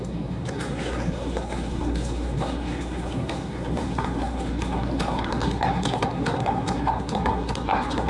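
American bully dog gnawing and licking a large raw turkey leg: irregular wet smacks and clicks of teeth and tongue on the meat and skin, coming thicker in the second half.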